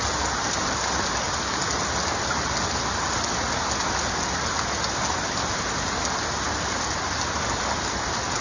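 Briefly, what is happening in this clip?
Heavy rain falling steadily: an even, unbroken hiss of many drops.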